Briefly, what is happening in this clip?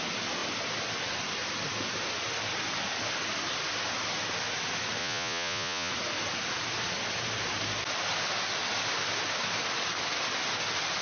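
Steady rushing noise like running water.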